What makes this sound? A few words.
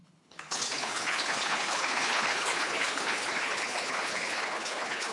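audience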